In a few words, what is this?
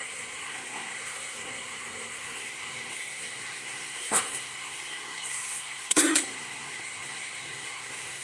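motor hum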